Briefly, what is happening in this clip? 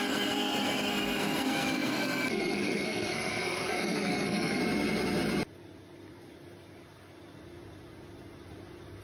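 Bajaj food processor's motor running at speed, a loud steady whine mixing flour for dough.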